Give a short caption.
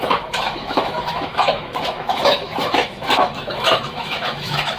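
A dog eating.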